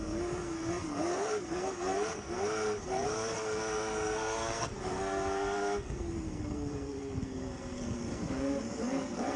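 Mod Lite dirt-track race car's engine heard from inside the cockpit at racing speed, its pitch rising and falling with the throttle. It holds high on the straight, then is lifted about five and a half seconds in, sinking in pitch through the turn before the driver gets back on the gas near the end.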